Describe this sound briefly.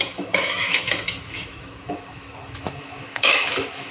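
Clinks and knocks on a stainless steel bowl as eggs are cracked into it.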